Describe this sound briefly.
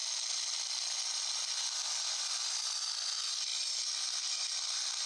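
Electric angle grinder cutting into a block of stone: a loud, harsh grinding while the disc is under load.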